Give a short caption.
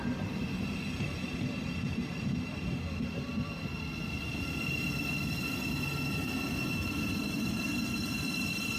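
Great Northern Class 717 electric multiple unit arriving along the platform. Its wheels rumble on the rails and a steady high whine from its electric traction equipment sounds over them.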